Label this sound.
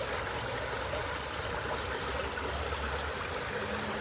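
creek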